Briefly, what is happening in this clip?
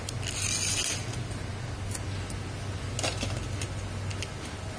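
Small toy cars being handled and pushed by hand: scattered light clicks and knocks, with a few short whirring scrapes of their wheels.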